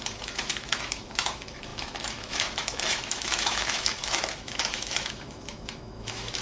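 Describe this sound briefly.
Strips of small clear plastic bags of diamond-painting drills crinkling as they are handled and laid out, in irregular crackles with a couple of short lulls.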